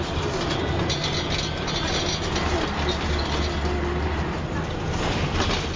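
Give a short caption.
Inside a moving Scania L113CRL single-deck bus: a steady low drone from the diesel engine under road and tyre noise, with the interior panels and fittings rattling and clicking.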